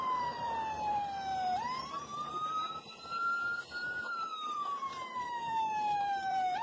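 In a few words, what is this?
siren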